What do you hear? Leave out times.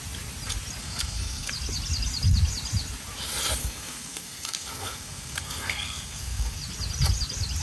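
Eating sounds: sharp clicks and crunches as roasted frog is torn apart and chewed.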